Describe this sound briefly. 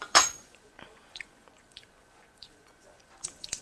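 Close-miked eating: wet chewing and slurping of Samyang spicy instant noodles.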